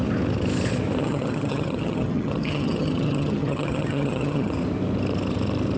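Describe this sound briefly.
Long-haired cream cat purring faintly and steadily, a low, even rumble.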